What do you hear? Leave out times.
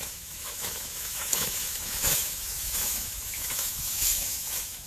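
Dry, ripe wheat stalks rustling and crackling as they are cut by hand and gathered into a bundle, in an irregular run of crisp snaps and crunches.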